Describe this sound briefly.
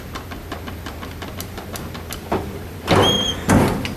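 Rear axle on a four-link suspension being jacked up and down with a floor jack: light ticks and clicks from the jack and linkage.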